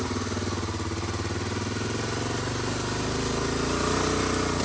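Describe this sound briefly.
Honda Foreman ATV's single-cylinder four-stroke engine running steadily as it is ridden, its pitch rising and falling a little with the throttle.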